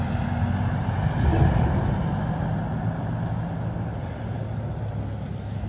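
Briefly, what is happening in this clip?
Heavy diesel haul trucks going by one after another, a tractor-trailer dump rig and a roll-off truck: engine and tyre noise that swells as each passes.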